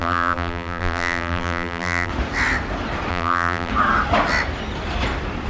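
Birds calling: a string of short, harsh calls, about two a second, over a steady low rumble.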